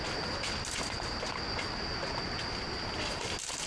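Dogs eating dry kibble from bowls: irregular crunches and clicks, with a quick, louder flurry of them near the end. A steady high insect trill runs underneath.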